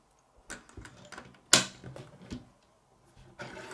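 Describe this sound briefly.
K'nex plastic rods and connectors clicking and clacking as they are handled, snapped together and set down on a wooden table: irregular sharp clicks with a few louder clacks.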